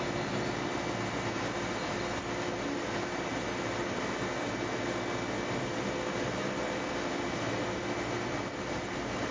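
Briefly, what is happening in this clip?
125 hp hydraulic marine thruster running steadily, its propeller churning the water into foam: a loud constant mechanical drone with a steady whine over the rush of water.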